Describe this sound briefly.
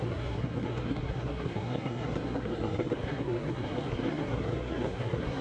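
A Metra diesel locomotive and its bilevel commuter coaches passing close by: a steady low engine drone throughout.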